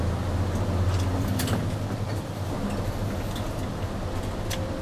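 City route bus engine running as the bus drives along, heard from inside the cabin near the front: a steady low drone, with a couple of sharp clicks or rattles from the interior.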